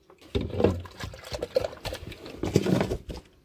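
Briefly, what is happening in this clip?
Metal pots, dishes and utensils clinking and scraping as they are handled.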